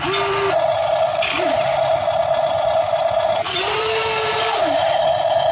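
Small electric motors of an RC model Kobelco SK200 excavator whining as it crawls up a muddy bank: a steady whine from the track drive, with shorter whines that rise, hold and drop away as the arm motors start and stop, one longer one about three and a half seconds in.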